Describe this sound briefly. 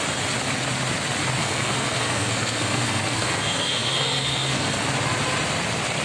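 Heavy rain pouring steadily, with traffic driving through a flooded road.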